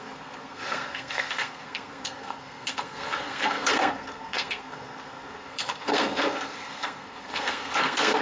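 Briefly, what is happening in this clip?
Irregular knocks and clatter of hard objects, with two louder bursts of rattling.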